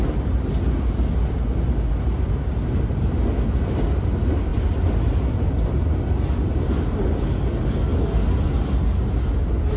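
Freight cars rolling past close by: a loud, steady low rumble of steel wheels on the rails.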